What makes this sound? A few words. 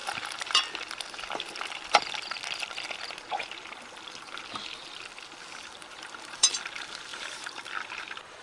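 frying fish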